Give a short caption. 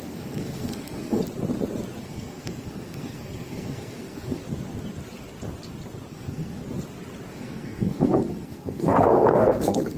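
Footsteps crunching through snow, with rustling and handling noise on a phone's microphone.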